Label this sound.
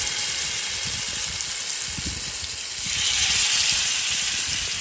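frying fish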